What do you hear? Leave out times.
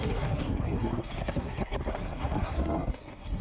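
Gravel bike riding over a rutted, rocky dirt road: wide knobby tyres crunching on loose gravel, with a constant clatter of knocks and rattles as the steel frame and fittings jolt over stones and ruts, over a steady low rumble.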